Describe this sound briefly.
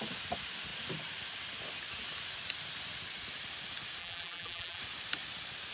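Wood fire burning around green bamboo tubes of sticky rice.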